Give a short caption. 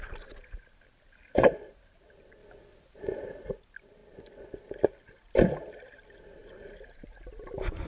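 Muffled underwater sound picked up by a submerged camera: bursts of gurgling water movement.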